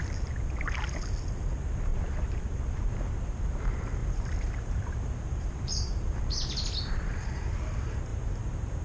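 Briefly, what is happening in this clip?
Riverside ambience: a steady low rumble of wind and flowing water.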